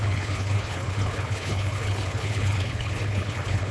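Chicken drumsticks sizzling steadily in hot oil in a frying pan, over a steady low hum.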